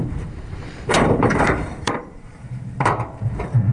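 A loose length of metal pipe being picked up and handled in a pickup bed, knocking and scraping against the bed: three sharp knocks between about one and two seconds in and another about three seconds in.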